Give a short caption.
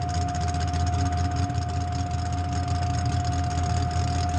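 Demolition derby car's engine idling steadily, heard from inside the stripped cabin, with a steady high-pitched whine over the deep engine note.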